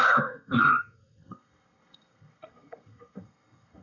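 A man coughing to clear his throat: two harsh bursts in the first second. After that there are only faint scattered ticks.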